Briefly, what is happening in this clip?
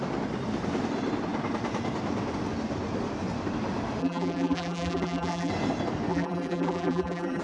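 BNSF freight train rolling past at track level: a steady rumble of steel wheels on rail, with scattered clicks as the cars go by.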